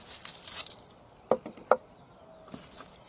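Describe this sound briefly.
Garlic cloves being peeled by hand: brief crackling rustles of the papery skins, with a few soft clicks and taps as cloves are broken off and dropped into a pot of olive oil.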